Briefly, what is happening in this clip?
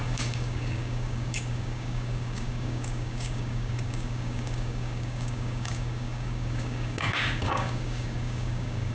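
Small clicks and taps of a precision screwdriver and tweezers on the metal brackets and screws inside an opened iPhone 8 Plus.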